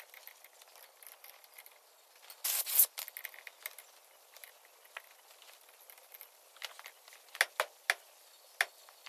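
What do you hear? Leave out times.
Ratchet wrench clicking in quick runs and metal tools clinking while the cover is bolted back onto a tractor's front axle hub.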